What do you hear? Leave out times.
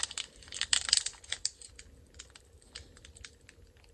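Foil wrapper of a sealed trading-card pack crinkling and crackling in the fingers as it is worked at to tear it open, a tough wrapper that resists.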